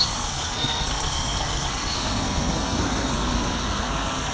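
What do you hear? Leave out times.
Steady outdoor background noise, a low rumble and hiss.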